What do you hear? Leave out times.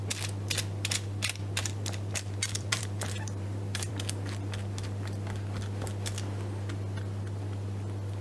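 Quick, irregular taps and clicks of a plastic spatula patting and pressing a grated raw potato mixture flat on a paper-lined metal baking tray.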